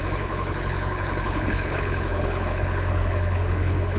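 Diesel engines of a CAT E70B crawler excavator and a tractor-trailer running at a steady idle: an even, low drone with no revving.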